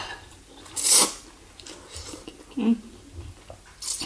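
Thin noodles being slurped up from a bowl of bakso soup: a few short noisy sucking slurps, the loudest about a second in and another just after four seconds, with a short low hum from the eater near three seconds.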